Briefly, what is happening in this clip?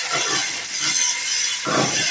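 Manual chain hoists ratcheting as the hand chain is pulled, with irregular clanks and rattles of the chain.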